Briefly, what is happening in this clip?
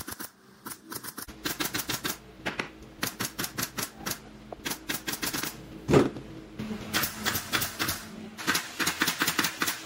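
Workshop assembly of a wooden sofa frame.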